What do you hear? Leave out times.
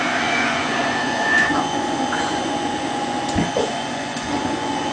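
Cough Assist mechanical insufflator-exsufflator running steadily, its blower giving a rush of air with a constant hum, set to exhale (suction) through a face mask to pull secretions out of a stuffy nose. A few faint knocks sound over it.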